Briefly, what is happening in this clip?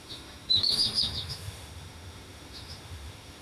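Young domestic chicks peeping: several clusters of short, high cheeps with a few longer held peeps in between.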